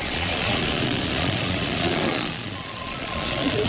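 Big-block V8 of a Chevy Silverado pickup running hard and loud, with a heavy low exhaust rumble that eases off about two and a half seconds in.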